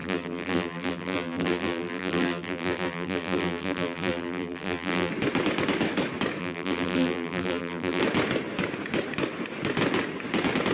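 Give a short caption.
Aerial fireworks display: a loud, rapid, unbroken barrage of shell bursts and crackle.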